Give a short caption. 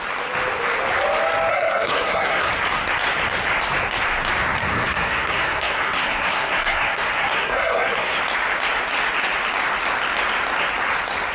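Audience applauding steadily.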